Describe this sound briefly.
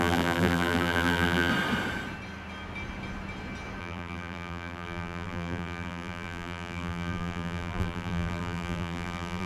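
A Siemens six-car electric suburban train passes close, its wheels rumbling over the track.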